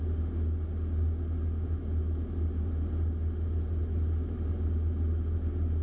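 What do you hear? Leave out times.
Piper PA-28 Archer II's four-cylinder Lycoming engine and propeller running at a steady cruise, heard inside the cabin in flight as a loud, even drone with a deep hum.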